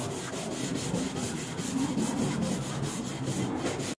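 Steady rubbing, scraping noise made of quick repeated strokes, which cuts off abruptly near the end.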